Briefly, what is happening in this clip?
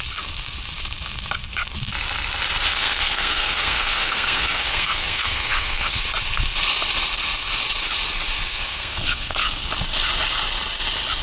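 Pork and vegetables sizzling in a miniature wok while being stir-fried, with a small metal spoon scraping and tapping the pan in quick clicks.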